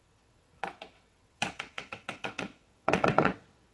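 Metal spoon tapping and scraping against a plastic tub while working cottage cheese. A couple of single taps come first, then a quick run of about six taps a second, then a louder cluster near the end.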